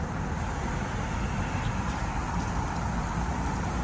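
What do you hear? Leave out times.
Steady hum of road traffic crossing a highway bridge, slowly growing a little louder.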